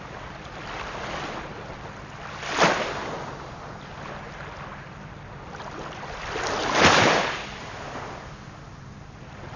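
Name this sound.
ocean waves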